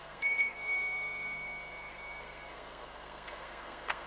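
Altar bell rung once: a short shake of a few quick strikes giving a bright, clear ringing tone that dies away over about two seconds.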